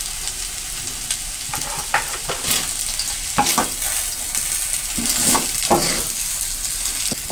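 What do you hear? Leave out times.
Stir-fried noodles and vegetables sizzling in a stainless steel wok as a wooden spatula stirs and tosses them, with frequent sharp scrapes and taps of the spatula against the pan over a steady hiss.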